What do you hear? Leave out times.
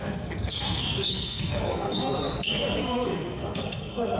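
Badminton doubles rally on a wooden court.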